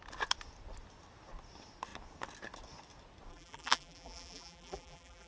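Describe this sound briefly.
Footsteps and light crackling over dry leaves, twigs and forest litter.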